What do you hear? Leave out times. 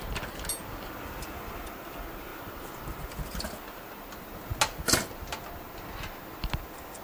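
Scattered clicks and light knocks from handling a laptop motherboard and multimeter test probes on a rubber work mat.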